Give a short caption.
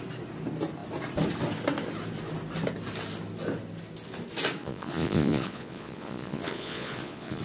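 A cardboard box being opened by hand: packing tape peeled off, flaps lifted and the inner cardboard box slid out. The handling makes irregular scraping, rustling and light knocks.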